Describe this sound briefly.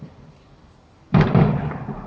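Aerial firework shells bursting.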